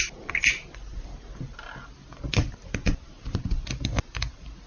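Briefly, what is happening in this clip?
Lego Technic parts being handled and pressed together: scattered sharp plastic clicks and snaps as pins, axles and beams are fitted onto a turntable gear.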